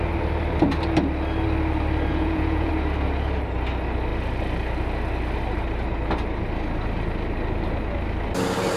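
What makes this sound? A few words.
truck engine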